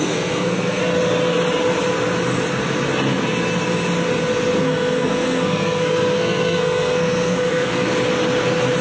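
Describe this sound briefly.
Steady machinery drone with a constant whine, from an overhead crane and the workshop machinery running as a locomotive diesel engine is lowered.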